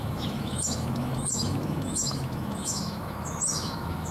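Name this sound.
songbird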